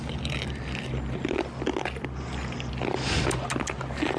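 Goats crunching treats taken from a hand: a scatter of short, crisp crunches and clicks, busier in the second half.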